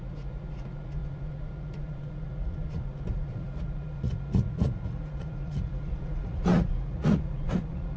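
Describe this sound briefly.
Scattered light clicks and knocks of hands working at a camper van's wall panel around a freshly cut hole.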